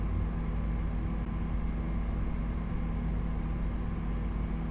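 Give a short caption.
A steady low hum with a deep rumble and several held tones above it, fluttering slightly in loudness.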